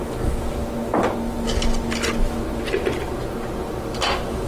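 A few scattered light clicks and knocks of things being handled, over a low steady room hum.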